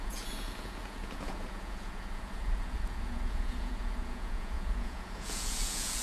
Limburg (Lahn) ZOB Süd, Limburg an der Lahn, Deutschland - Frühzug nach Frankfurt
Einfahrender Zug; Fahrgäste